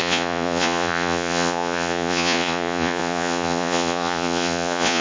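Two metal spatulas scraping and clacking irregularly on a steel teppanyaki griddle as fried rice is tossed and chopped, over a steady sizzle of frying.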